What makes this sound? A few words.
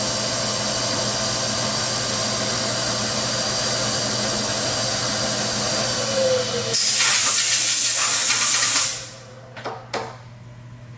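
milling machine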